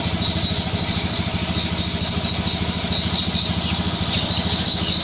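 A small engine running steadily, with fast even pulses, and a continuous high-pitched insect trill over it.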